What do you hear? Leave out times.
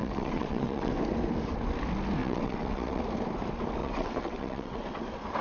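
Mountain bike rolling fast down a dirt trail.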